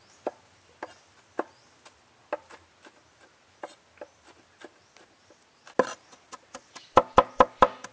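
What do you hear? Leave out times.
A cleaver chopping and mincing red chilies and garlic on a wooden chopping board.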